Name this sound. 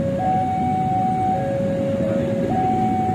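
crossing alarm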